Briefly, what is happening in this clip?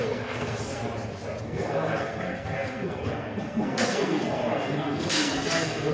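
Swords clashing in sparring.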